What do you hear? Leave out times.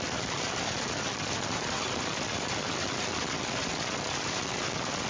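Heavy rain pouring down on the tree canopy, a loud, even hiss with no letup.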